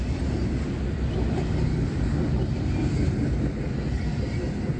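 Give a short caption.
GE GEVO diesel locomotives of a CN double-stack freight working hard in notch 8.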